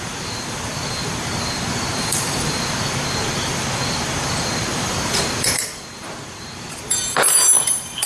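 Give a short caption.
Oiled steel clutch-pack plates and other transmission parts clink on each other as they are stacked onto a shaft in a John Deere 4430 quad-range transmission rebuild. There are scattered light clinks.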